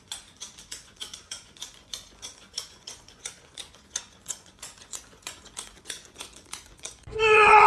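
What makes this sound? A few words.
wind-up toy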